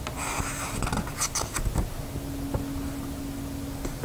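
Paper pages of a hardcover picture book being turned: a rustle with a few crisp flicks over the first two seconds, then quiet handling with a faint steady hum.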